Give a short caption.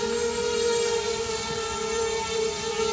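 Small electric tricopter's motors and propellers buzzing steadily in flight, one pitched whine with many overtones.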